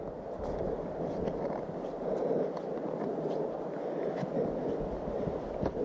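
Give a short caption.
Footsteps and trekking-pole taps on a dry, leaf-covered forest trail: scattered crunches and clicks over a steady rumbling rustle.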